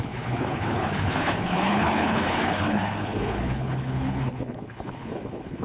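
A pickup truck's engine as it drives past, swelling to its loudest about two seconds in and fading away by about four and a half seconds.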